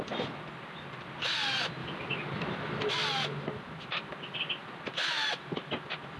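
Cordless drill run in four short bursts to back screws out of an electric fan's motor housing, each burst ending in a falling whine as the motor spins down, with small clicks of handling in between.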